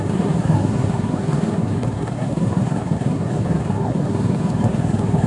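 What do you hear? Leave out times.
Engine of a motorized outrigger boat (bangka) running steadily under way, a loud, even drone with no change in speed.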